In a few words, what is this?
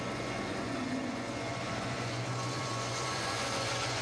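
train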